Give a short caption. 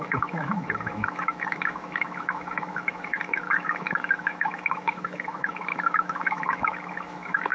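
Trickling stream water heard from underwater: a dense crackle of small clicks and ticks over a steady low hum.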